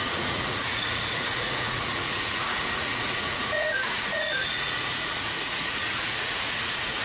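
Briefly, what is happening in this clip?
Loud, steady machinery noise from an overhead crane carrying a steel plate through a steel fabrication shop.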